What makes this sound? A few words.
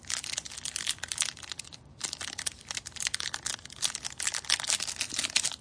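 foil wrapper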